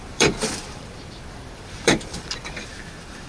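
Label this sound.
knock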